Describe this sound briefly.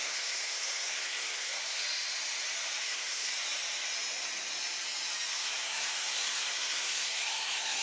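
Four-head CO2 laser cutting machine running as it cuts clear acrylic sheet: a steady loud whir and hiss from the machine.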